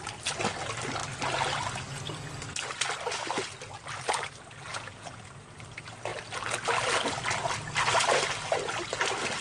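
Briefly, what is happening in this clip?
Shallow muddy water splashing and sloshing in irregular surges as hands grope through it, over a steady trickle of water pouring from a pump's discharge hose.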